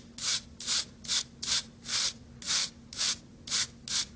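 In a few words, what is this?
wire brush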